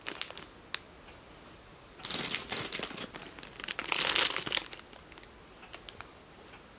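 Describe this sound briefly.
Plastic bread-bun wrapper crinkling as it is handled and set down.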